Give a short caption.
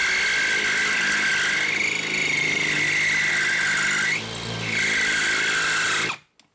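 Ryobi 18V cordless drill driving a 5/16-inch twist bit into a hardened steel impact-driver anvil.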